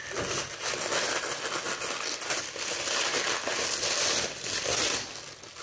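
Blue tissue paper crinkling and rustling as it is unfolded by hand from around a small wrapped item, in a run of quick rustles that gets louder a little past the middle.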